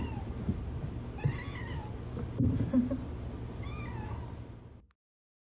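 Ragdoll cat meowing three times, short rising-and-falling calls about two seconds apart, with one sharp thump about two and a half seconds in, louder than the meows.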